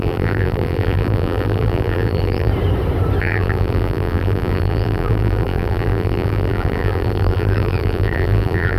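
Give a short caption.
Birds chirping, with many short rising and falling calls, over a steady low rumble.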